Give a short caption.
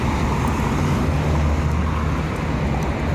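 Street traffic: a motor vehicle's engine hums low and steady over the wash of road noise.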